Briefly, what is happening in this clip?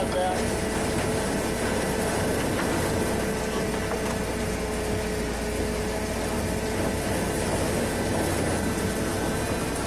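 Crush-pad machinery running steadily, a forklift and a grape hopper's conveyor, as a bin of grapes tips into the stainless hopper.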